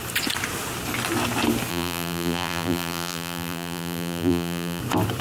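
Orange corrugated plastic RV sewer hose being handled and fitted: scattered light plastic clicks and knocks, with one sharper knock about five seconds in, over a steady low hum.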